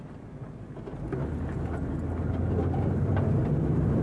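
Car engine and road noise heard from inside the cabin, building steadily from about a second in as the vehicle pulls away and gathers speed.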